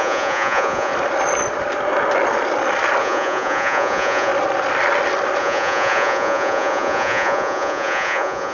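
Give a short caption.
Skateboard wheels rolling fast on city street asphalt.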